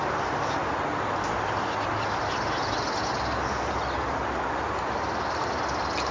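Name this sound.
songbird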